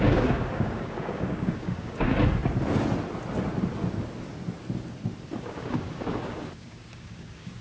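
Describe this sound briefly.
Thunderstorm.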